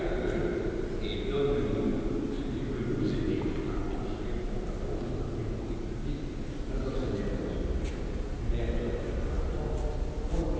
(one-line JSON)
{"title": "paris, church st. eustache, divine service", "description": "a small public divine service in the huge, old catholic church\ninternational cityscapes - social ambiences and topographic field recordings", "latitude": "48.86", "longitude": "2.35", "altitude": "54", "timezone": "Europe/Berlin"}